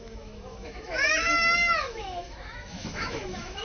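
A single high, wavering, bleat-like animal call about a second in, lasting nearly a second and dropping in pitch at its end, with a fainter call near the end.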